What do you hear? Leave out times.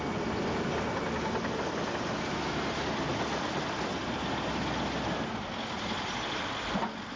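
Heavy diesel earthmoving machines running: a loud, steady engine drone under a dense mechanical noise.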